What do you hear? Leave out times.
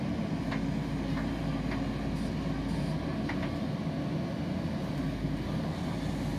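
JCB backhoe loader's diesel engine running steadily under load as the backhoe digs.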